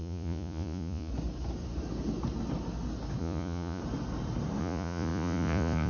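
A miniature 15-inch gauge steam train running on the track, its low rumble growing steadily louder. In the last couple of seconds, sharp clicks join in, about three a second.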